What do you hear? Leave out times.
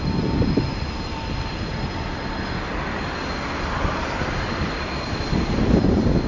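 Diesel commuter train climbing the grade out of a tunnel as it approaches.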